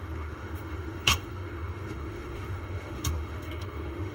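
Metal ladle stirring a thick coconut-milk dessert in a stainless steel pot, with a sharp clink of ladle on pot about a second in and a softer one about three seconds in, over a steady low hum.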